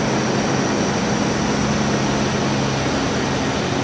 kasinsky Il suono inudibile del desiderio Aprile 2007 Paesaggio Carbon
Ascoli Piceno Province of Ascoli Piceno, Italy